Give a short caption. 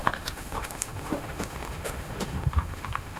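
Footsteps crunching irregularly on a dry dirt and gravel bush track.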